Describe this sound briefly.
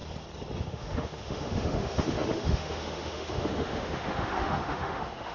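Wind buffeting and handling noise on a phone microphone: an uneven low rumble with irregular thumps.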